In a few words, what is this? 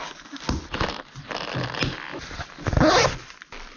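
handling noise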